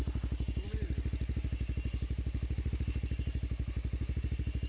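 Motorcycle engine running steadily close by at low revs, its exhaust beat even and rapid with no rise or fall in pitch.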